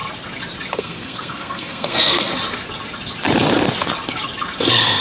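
Wet mouth noises close to the microphone: three short slurping bursts, the loudest about three and a half seconds in.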